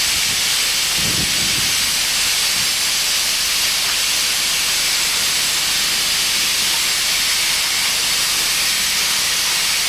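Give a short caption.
Steady hiss of escaping steam from Mallet steam locomotive 403 standing under pressure.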